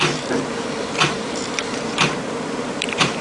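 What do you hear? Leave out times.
LED pocket watch alarm going off.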